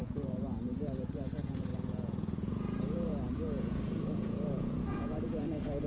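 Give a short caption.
Motorcycle engine running at low speed in city traffic, a steady low rumble mixed with wind on the helmet microphone, under a man's talking.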